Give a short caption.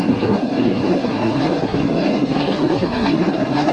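Passenger train running at speed, heard from an open coach window: a steady, loud noise of wheels running on the rails.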